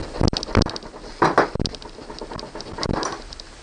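A few sharp, irregular knocks and clunks of tools against the metal of an outboard powerhead being worked apart, about six in all, two close together near the start and a last one about three seconds in.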